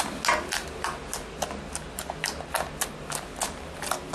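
Clear glue-and-borax slime giving off sharp little clicks and pops as fingertips press and poke into it, about three a second, thinning out near the end.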